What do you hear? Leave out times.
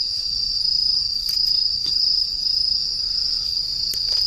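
Crickets singing a steady, unbroken high-pitched trill.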